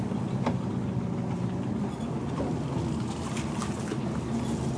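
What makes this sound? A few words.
tracked vehicle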